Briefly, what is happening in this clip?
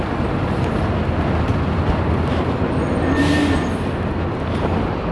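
Street traffic: a steady wash of passing cars and heavier vehicles.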